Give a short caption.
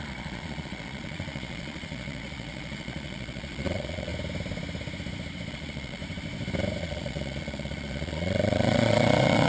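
Motorcycle engine running low and quiet.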